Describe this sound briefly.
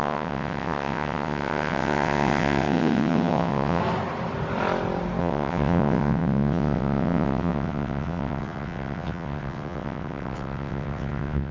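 Road traffic: motor vehicle engines passing.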